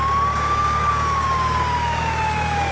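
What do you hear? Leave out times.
A siren wailing: each cycle rises quickly.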